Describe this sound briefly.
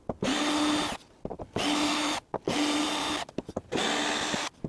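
Craftsman cordless drill/driver running in about twenty short bursts, one after another, each a steady motor whine, as it backs Phillips-head screws out of a wooden box lid.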